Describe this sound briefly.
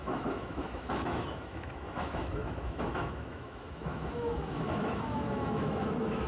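Electric commuter train running between stations, heard from inside the train: a steady rumble of wheels on rail with repeated clicks over the rail joints.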